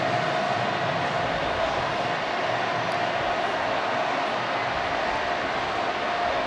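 Steady, even background noise of a ballpark on a television broadcast feed, with no distinct events.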